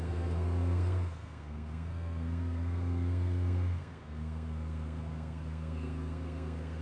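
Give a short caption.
Heavy truck's diesel engine heard from inside the cab, running steadily under load on the road.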